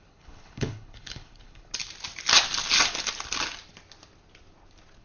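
Trading cards and foil card-pack wrappers handled by hand, crinkling and rustling in irregular bursts that are loudest around the middle, with a light knock about a second in.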